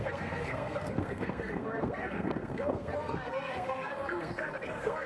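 People talking, over the low rumble of a jet dragster fading into the distance; the rumble dies away about three and a half seconds in.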